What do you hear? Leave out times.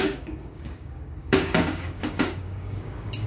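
Metal kitchenware clattering.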